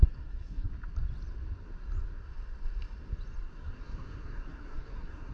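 Water sloshing and lapping around a wader's legs in shallow surf, with wind rumbling on the microphone and a few faint, short high chirps now and then.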